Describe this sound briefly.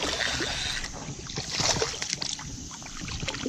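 Water sloshing and splashing, with scattered knocks and rustles close to the microphone.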